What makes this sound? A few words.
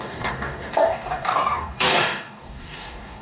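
cough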